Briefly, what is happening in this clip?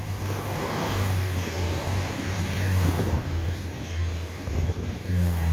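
Diesel Tze-Chiang express train passing close by: its diesel engines run with a low drone while the wheels rumble on the rails.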